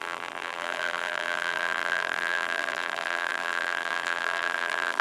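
Kenwood stand mixer running at speed 3-4, its K paddle beating butter and sugar together (creaming). A steady motor whine that settles onto a constant pitch about half a second in.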